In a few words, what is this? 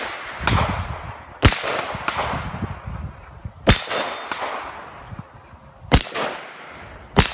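gunshot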